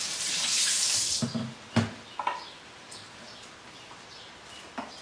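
Kitchen faucet running water into a sink, shut off about one and a half seconds in, followed by a sharp knock and a few faint clicks.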